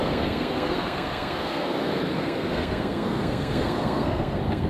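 Sea surf washing against a rocky shore, a loud steady rushing with no breaks, and wind buffeting the microphone.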